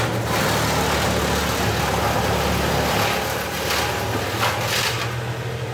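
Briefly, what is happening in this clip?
Steady engine hum from the tree crew's machines, the bucket truck and brush chipper, running at idle.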